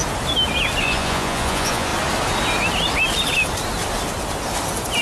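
Outdoor ambience of a steady low hiss, with a small bird chirping three times: each a quick run of short, high notes that flick up and down.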